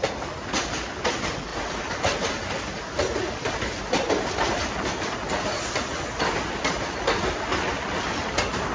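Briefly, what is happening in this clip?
New York City Subway 1 train of R62A cars running along elevated track, heard aboard.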